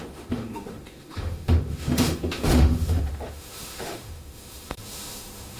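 Knocks and thumps of a top-load washing machine's glass lid and plastic top being handled and shut, a few light clicks first, then a cluster of heavier knocks about two to three seconds in.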